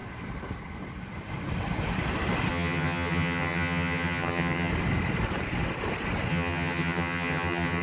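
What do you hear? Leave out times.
Car road and engine noise heard from inside the cabin while driving at highway speed: a steady rumble with a faint whine.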